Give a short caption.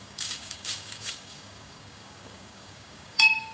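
A spatula scrapes a few times against the pan as pork is stir-fried.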